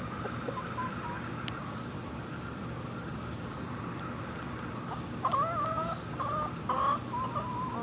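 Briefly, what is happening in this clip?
Chickens calling as they crowd in to be hand-fed.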